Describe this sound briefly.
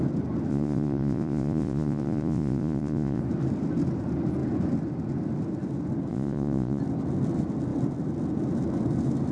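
Cabin noise inside a Boeing 737-800 in flight: a steady, deep rumble of its CFM56-7B turbofan engines and the airflow over the fuselage.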